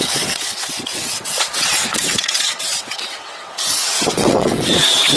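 Aerosol can of black spray paint hissing in many short spurts as it coats a steel truck wheel, stopping briefly about two and a half seconds in.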